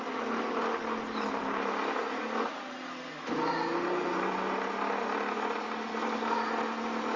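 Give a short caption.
Electric motor of a child's ride-on toy car running with a steady hum.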